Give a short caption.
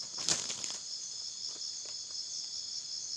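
Steady, pulsing high-pitched trill of crickets or cicadas.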